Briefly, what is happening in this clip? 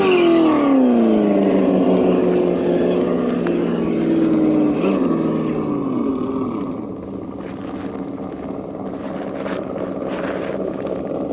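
ESS-One engine sound simulator on an Axial SCX10 II Trail Honcho RC crawler, playing a simulated truck engine. It revs up and down over and over with the throttle.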